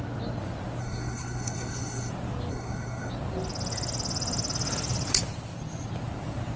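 A bearing-pivot flipper folding knife, the McGinnis Pro Line Valve, flicked open: its CPM-154 blade swings out and locks with one sharp snap about five seconds in.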